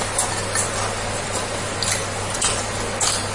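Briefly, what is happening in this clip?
A person eating a snack: scattered faint crunches and clicks.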